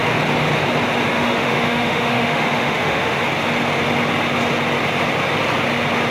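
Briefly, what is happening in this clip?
Volvo B11R double-decker bus's diesel engine running as the bus drives slowly past and away.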